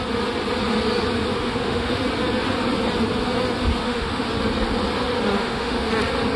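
Swarm of honey bees buzzing steadily as they fly around and into a hive entrance, with one brief low thump about four seconds in. The buzzing cuts off suddenly at the end.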